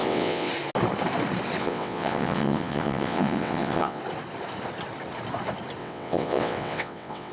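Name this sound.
boat engine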